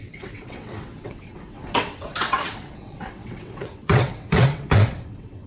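Knocks and clatter of a refrigerator door and the things inside it being handled, ending in three sharp thumps in quick succession.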